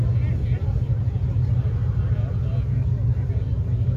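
Drag-racing cars' engines idling at the starting line, a steady deep rumble that holds without revving up or launching.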